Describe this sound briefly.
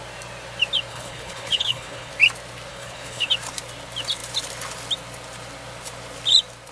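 Baby chicks peeping.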